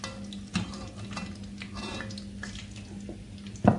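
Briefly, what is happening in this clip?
Fish pieces crackling and sizzling as they deep-fry in hot oil, with a slotted metal spoon scraping and knocking against the pot while the fried pieces are lifted out.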